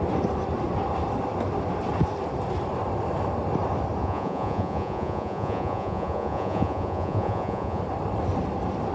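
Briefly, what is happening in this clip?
Glasgow Subway train running through its tunnel, heard from inside the carriage: a loud, steady rumble and rattle of wheels on rail.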